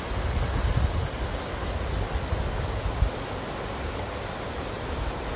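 Water pouring over a low weir and churning in the foaming pool below: a steady rushing hiss, with irregular low rumbling bursts underneath.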